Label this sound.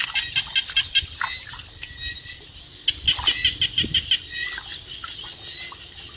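animal calls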